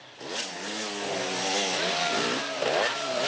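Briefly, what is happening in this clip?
Enduro motorcycle engines revving hard under load, the pitch swinging up and down as the throttle is worked on a steep dirt climb.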